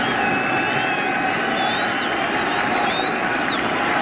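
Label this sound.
stadium crowd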